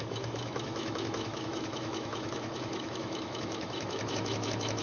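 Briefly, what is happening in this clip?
Domestic electric sewing machine stitching through quilt layers with a rapid, even needle rhythm.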